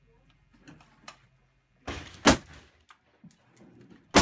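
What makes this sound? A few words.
rifle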